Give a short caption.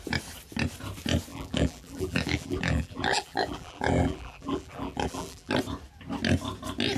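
Collared peccary (javelina) grunting.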